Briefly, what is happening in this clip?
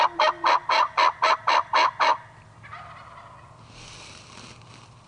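Wild turkey hen yelping.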